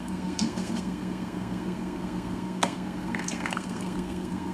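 Vegetable oil being poured, with a few light clinks and one sharp click about halfway through, over a steady low hum.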